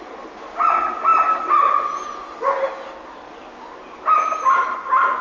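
Several dogs barking: a run of barks about half a second in, a pause, then another quick run of barks in the last second and a half.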